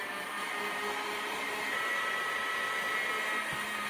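KitchenAid Classic stand mixer running at a steady high speed, its motor giving a constant whine as the wire whip beats egg whites and sugar into a glossy meringue.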